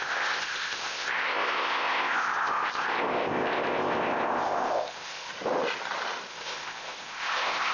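Loud rough hiss of board and ski edges sliding and scraping over packed slope snow, mixed with wind on the microphone. It drops off sharply about five seconds in as the run slows, with a few softer scrapes after.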